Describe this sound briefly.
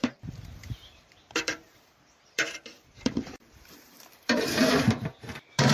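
Long-handled metal spatula scraping and knocking against the inside of a large metal cooking pot as a thick batch of spiced potatoes and coriander is stirred.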